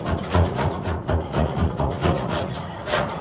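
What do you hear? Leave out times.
A hand scraper scraping old sound-deadening material and glue off the bare steel roof panel inside a Chevrolet Caprice, in quick back-and-forth strokes.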